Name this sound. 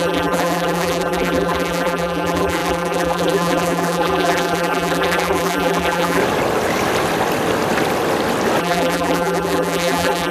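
water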